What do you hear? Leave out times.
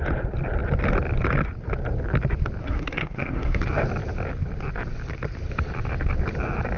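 Wind buffeting the microphone of an action camera mounted on a windsurf rig at speed, over rushing water and spray from the board.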